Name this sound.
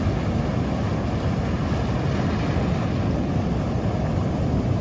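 ocean waves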